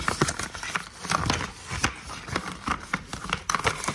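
Cardboard and paper packaging of an Apple Watch Ultra box being handled and pried open by hand: irregular crackling, rustling and light tapping throughout.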